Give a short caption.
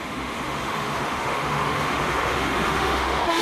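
Road traffic running steadily, swelling and fading as vehicles pass, with three short vehicle horn blasts.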